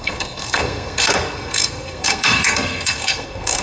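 Ratchet wrench clicking in short irregular runs, mixed with metal clinks, as a bolt is run in to fix a new steel bumper bracket to the car's front cross bar.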